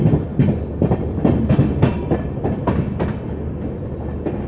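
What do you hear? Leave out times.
Passenger train coach rumbling steadily, heard from an open coach doorway as it rolls out of a station.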